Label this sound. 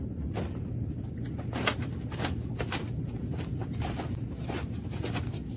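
footsteps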